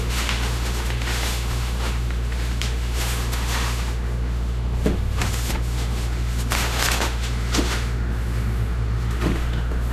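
Handling noise: a nylon drawstring bag rustling and a small cardboard box being set down and handled, with a few light knocks and scrapes. A steady low hum runs underneath.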